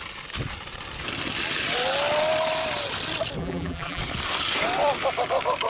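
Homemade electric snowmobile's e-bike hub-motor wheel spinning and scraping on ice: a harsh hiss that cuts off suddenly about three seconds in. A voice gives one long call in the middle and short shouts near the end.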